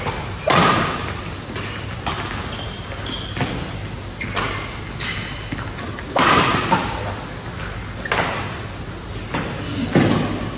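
Badminton rally: a racket strikes the shuttlecock with a sharp crack every second or two, each hit echoing through the hall. The loudest hit comes about six and a half seconds in.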